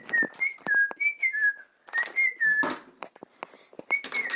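A person whistling a short tune in stepped, gliding notes, in three phrases with brief gaps, over scattered knocks and clicks from handling, the loudest about three seconds in.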